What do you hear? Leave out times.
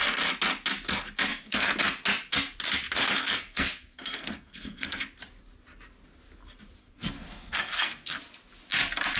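Wing nuts being spun by hand down M8 bolts and steel brackets shifting against an aluminium track-saw guide rail: spells of rapid small metallic clicks and rattles, with short pauses between them.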